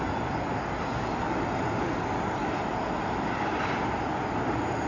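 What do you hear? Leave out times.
Steady distant traffic noise from the busy elevated highways and rail lines below.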